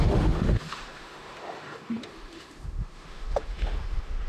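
Canoe paddles stroking through calm lake water: a heavier rumble of movement in the first second, then soft splashing with a couple of short sharp knocks or splashes near the end.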